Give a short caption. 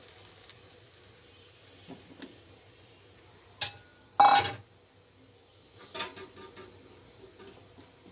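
Eggplant pieces frying in mustard oil in a nonstick frying pan: a faint sizzle under scattered knocks and clatters of utensils against the pan.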